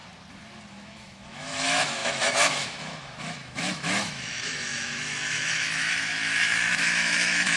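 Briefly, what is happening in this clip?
Tube-chassis race buggy engines at full throttle on a mud course, the revs rising and falling as they drive.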